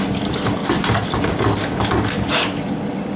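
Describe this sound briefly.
A Rottweiler eating from a green plastic slow-feeder bowl.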